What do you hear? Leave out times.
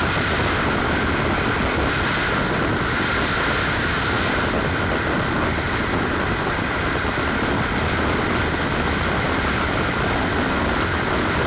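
Loud, steady wind rush and road noise on a helmet-mounted camera riding pillion on a BMW R1200GS motorcycle at highway cruising speed, with the bike's engine running underneath.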